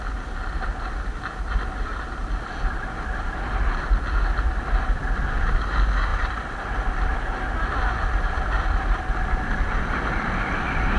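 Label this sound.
skiing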